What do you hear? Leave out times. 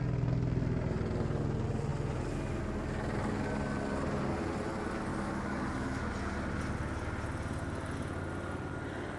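Police helicopter flying overhead.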